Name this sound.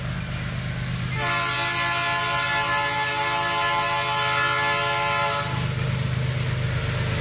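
locomotive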